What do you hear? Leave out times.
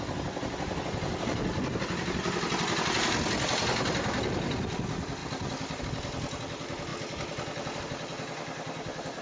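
A boat's engine running steadily in a low, pulsing rumble.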